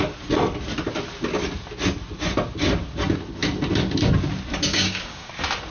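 A screwdriver backing out the screws of a steel electrical panel cover, with the cover shifting under the hands. The sound is an uneven run of small metal clicks, scrapes and rubs, with a sharper knock about three-quarters of half a second in.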